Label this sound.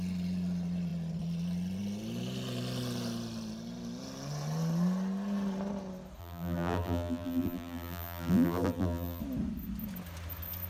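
car engine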